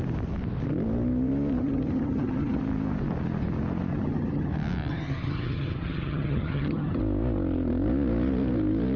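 Motocross bike engine under hard riding, its pitch rising and falling again and again as the throttle is worked and gears change, with the sound shifting for a couple of seconds near the middle.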